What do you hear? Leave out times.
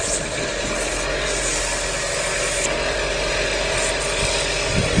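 320-grit sandpaper held against a hardwood vase blank spinning on a wood lathe, making a steady rubbing hiss over the lathe's motor hum.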